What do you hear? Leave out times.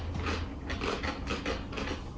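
Soft crinkling and crackling of small plastic snack wrappers, with the crunch of small crackers being shaken out into a hand.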